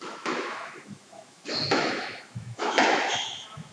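Squash rally: a squash ball struck by rackets and rebounding off the court walls, three pairs of sharp cracks about a second apart, with short high squeaks of shoes on the court floor.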